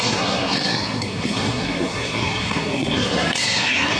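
Echoing ambience of a large indoor sports hall: indistinct voices of players and onlookers with scattered thumps and a few sharp knocks in the second half.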